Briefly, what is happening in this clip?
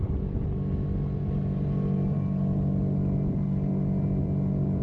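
Small fishing boat's motor running steadily at cruising speed, with water rushing along the hull.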